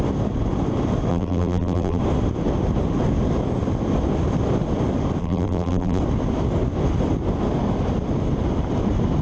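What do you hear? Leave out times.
Steady wind noise on a GoPro microphone on a motorcycle riding at road speed, a loud low rush mixed with engine and tyre noise, unchanging throughout.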